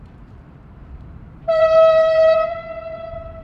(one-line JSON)
{"title": "Trainyard sounds Klaipeda", "date": "2011-11-25 16:25:00", "description": "engine and horn blasts outside the Klaipeda train station", "latitude": "55.72", "longitude": "21.14", "altitude": "8", "timezone": "Europe/Vilnius"}